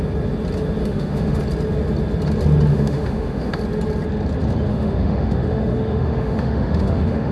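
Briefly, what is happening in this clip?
Steady engine and road drone inside a tractor-trailer's cab at highway speed.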